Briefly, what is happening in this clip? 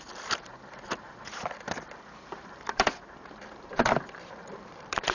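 Irregular clicks and knocks from hands handling a sewing machine and its fabric, with no motor running.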